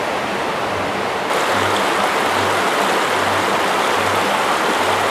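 Steady rush of running water, an even hiss without breaks, a little louder from about one and a half seconds in.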